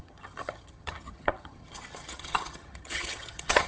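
Board game box contents and packaging being handled: scattered light taps with crinkling rustles, busier about three seconds in.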